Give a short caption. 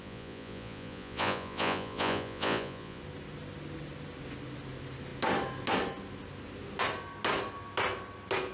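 Hammer blows ringing on the steel driver's vision block of a StuG III clamped in a vise. The blows come in quick runs of a few strikes with short pauses.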